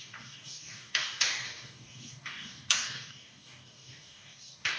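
Chalk writing on a blackboard: sharp taps and short scratchy strokes of the chalk, coming in small clusters with pauses between them.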